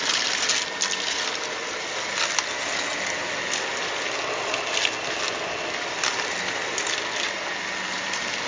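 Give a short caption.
Shark Professional Lift-Away upright vacuum running steadily while picking up a mixed pile of beads, paper bits and lint, with a dense rattle of hard particles clattering up through the cleaner head into the dust cup.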